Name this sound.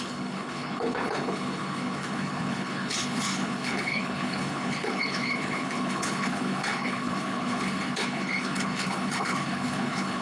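hammer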